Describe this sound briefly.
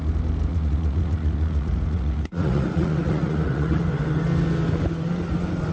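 Snowmobile engine idling steadily.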